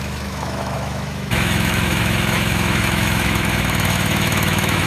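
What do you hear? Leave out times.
Argo Conquest XTi 8x8 amphibious vehicle's engine running as the machine is driven.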